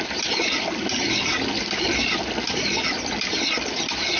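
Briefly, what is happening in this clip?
Knife blade honed on a wet river stone.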